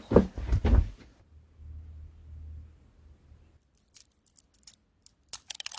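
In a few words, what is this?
pouring liquid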